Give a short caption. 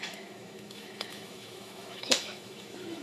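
Plastic fidget spinners being handled: a few scattered clicks and knocks.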